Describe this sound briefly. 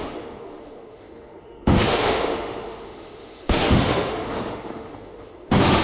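Aerial fireworks bursting overhead.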